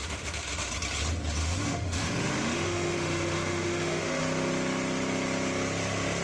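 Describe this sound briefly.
Car burnout.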